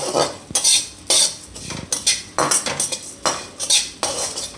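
A spatula scraping and stirring whole coriander and cumin seeds around a steel kadai, with the seeds rattling against the pan. The strokes are rhythmic, about one and a half per second, as the seeds are dry-roasted.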